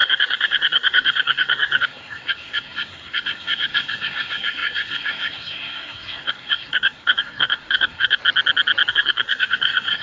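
An animal calling in a rapid pulsing trill, about ten pulses a second, in long runs broken by short pauses.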